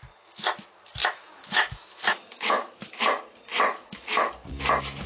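A wide-bladed kitchen knife cutting a red onion on a wooden cutting board: even, sharp chops, about two a second, each one the blade going through the onion and striking the board.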